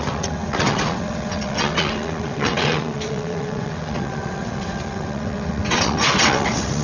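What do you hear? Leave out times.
Long-reach Hitachi excavator's diesel engine running steadily as it digs.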